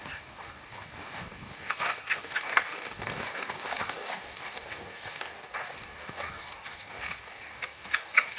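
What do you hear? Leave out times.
Hoofbeats of a Percheron–Appaloosa cross horse moving under a rider on sand footing, coming in clusters of soft knocks.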